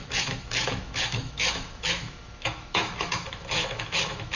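Ratchet wrench clicking in short repeated strokes, about three a second, as a bolt on the sweeper's aluminum Y handle is tightened.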